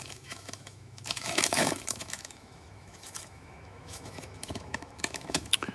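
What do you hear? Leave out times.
A foil trading-card pack (2020 Panini Mosaic NFL) being torn open and crinkled by hand.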